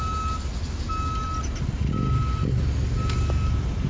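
A vehicle's reversing alarm beeping about once a second, each beep a single steady tone about half a second long, over a low engine rumble that grows louder about halfway through.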